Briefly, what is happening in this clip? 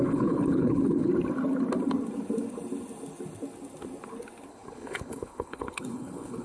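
Scuba diver's regulator breathing underwater.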